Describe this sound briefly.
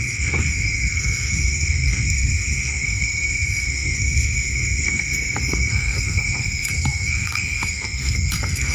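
Night insect chorus: a steady, unbroken high-pitched buzz at several pitches over a low rumble, with a few sharp clicks scattered through it.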